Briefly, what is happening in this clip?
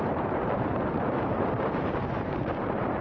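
Steady wind noise on the microphone of a coaster ship underway, over a low, steady hum from the ship's engine.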